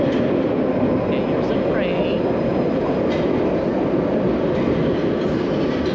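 London Underground Piccadilly line tube train pulling into the platform, a steady loud rumble of wheels and motors.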